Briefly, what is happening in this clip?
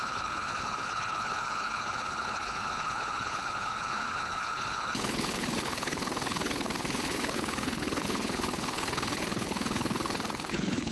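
MV-22 Osprey tiltrotor's rotors and engines running, a rapid rhythmic beating whose character changes abruptly several times.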